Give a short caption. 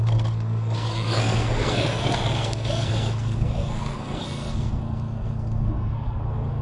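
A steady low engine hum throughout.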